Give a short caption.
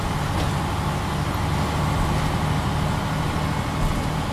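MAN NG 313 articulated city bus, heard from on board.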